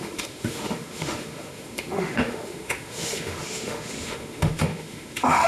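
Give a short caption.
Eating sounds from close by: chewing with small clicks of utensils against a dish.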